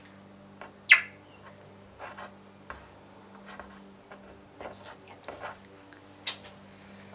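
A galah eating from a metal dish: irregular small clicks and crunches of its beak picking at and biting food, the loudest about a second in. A faint steady hum runs underneath.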